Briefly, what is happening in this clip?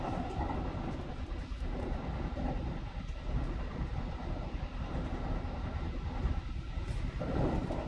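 Electric passenger train running along the track, heard from inside the lead car: a steady rumble of wheels on rails with a light clatter over rail joints.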